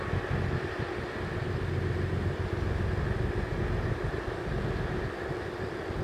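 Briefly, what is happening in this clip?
A ship's engines droning steadily as the training ship comes in, with a constant hum over the noise and irregular low gusts of wind buffeting the microphone.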